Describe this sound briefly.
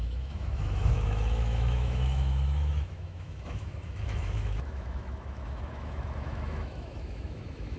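Heavy diesel truck engines.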